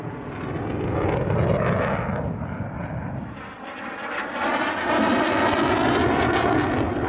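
F-16 Fighting Falcon jet fighter flying overhead, its single turbofan engine giving a steady rushing jet noise. The noise swells about a second in, fades briefly midway, then comes back louder for the second half.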